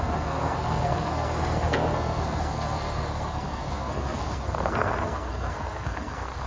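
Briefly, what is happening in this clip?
A vehicle on the move, heard from on board: its engine running at a steady pitch under road and wind noise.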